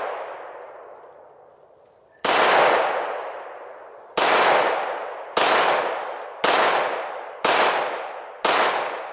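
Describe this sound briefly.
Beretta 92FS 9mm pistol firing twenty shots, emptying a 20-round extended magazine.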